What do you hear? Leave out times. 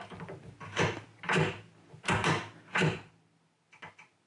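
Hagn falling-block rifle action, all steel, clicking and clacking as it is worked by hand after reassembly, its lever and trigger cycled to test that it functions. A run of over a dozen sharp metallic clicks, with short pauses between groups.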